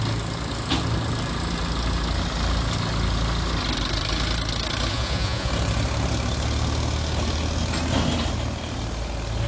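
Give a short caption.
Diesel engine of a JCB 3DX backhoe loader running steadily under working load while it loads murum.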